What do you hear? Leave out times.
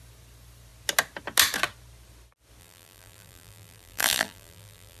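Fluorescent light fixture with a Panasonic Palook FL20SS 18 W tube starting up: about nine sharp clicks at irregular intervals, some in quick pairs, as it is switched on and the tube strikes, over a steady low hum.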